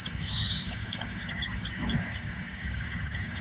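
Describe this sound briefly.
Insects trilling steadily in a high pitch.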